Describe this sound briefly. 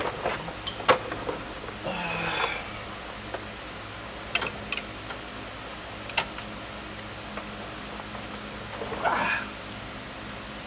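Hand tools clinking and knocking against metal under a car, about a dozen sharp clinks scattered irregularly, as a half-inch drive tool is worked onto the serpentine belt tensioner. A steady low hum runs underneath.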